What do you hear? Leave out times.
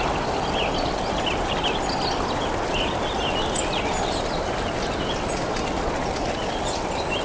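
Steady wind and road noise from a camera moving along a road, with birds chirping over it in short, irregular calls.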